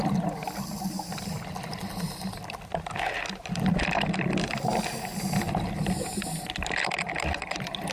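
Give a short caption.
Scuba diver breathing through an open-circuit regulator underwater.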